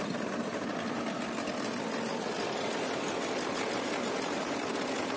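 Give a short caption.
Jeep engine idling steadily with a fast, even clatter.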